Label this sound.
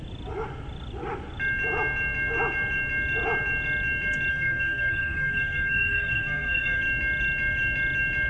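train horn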